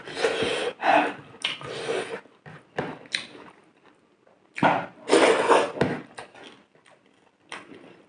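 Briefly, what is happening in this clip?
Close-up chewing and wet mouth sounds of a person eating rice mixed with fish curry by hand, coming in irregular bursts with short pauses between mouthfuls.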